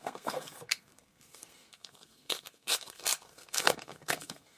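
A foil trading-card booster-pack wrapper being torn open and crinkled: soft rustling broken by several sharp crackles.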